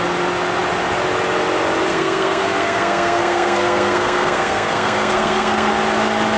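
Suzuki Swift Sport's four-cylinder engine pulling in one gear, its pitch rising slowly and steadily as the car accelerates, heard from inside the cabin over road and wind noise.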